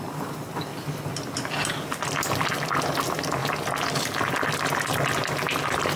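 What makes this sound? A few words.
cooking food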